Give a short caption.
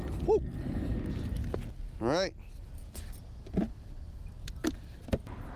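Road traffic passing close by.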